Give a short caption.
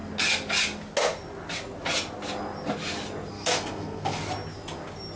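A 3-inch steel drywall knife scraping quickset setting compound onto a drywall ceiling patch in short strokes.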